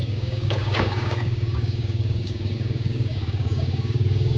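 A small engine running steadily with a low, even hum that grows a little louder toward the end. There are a couple of sharp clicks about a second in.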